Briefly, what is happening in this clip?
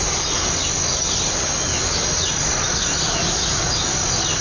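Natural ambience: a steady high-pitched insect drone, with scattered short bird chirps over it that come thickest in a few clusters, and a constant low background rumble.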